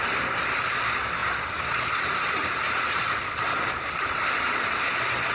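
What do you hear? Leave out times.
Typhoon wind and heavy rain heard from inside a house: a loud, steady rushing with no break.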